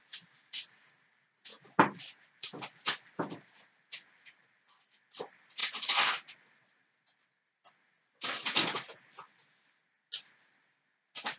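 Doll bedding and small items being handled and put in order: a string of light knocks and clicks, with two longer bursts of fabric rustling about five and a half and eight and a half seconds in.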